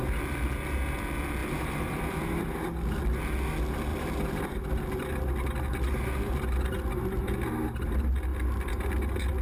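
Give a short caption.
XY 1100R 4x4 buggy's engine running hard under racing load, loud and continuous.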